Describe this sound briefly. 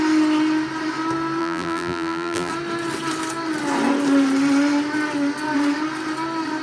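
Electric juicer motor running steadily while juicing beetroot, apple and ginger, with a few short knocks and rattles on top; its pitch wavers and dips briefly late on.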